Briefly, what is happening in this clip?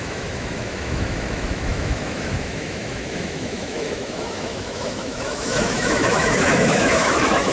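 Ocean surf breaking on a rocky shore.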